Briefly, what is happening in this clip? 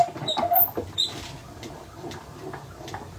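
Manual die-cutting machine being hand-cranked, pulling a stack of cutting plates, cardstock and metal dies through its rollers.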